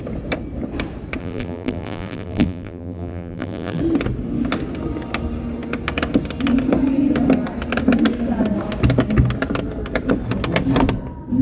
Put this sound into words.
Sound effects > Objects / House appliances
WNDWHdwr-Samsung Galaxy Smartphone, MCU Window with Compliant Handle, Crank Open, Close Nicholas Judy TDC
A window with compliant handle cranking open and closed. Recorded at The Home Depot.
close, compliant, crank, foley, handle, open, Phone-recording, window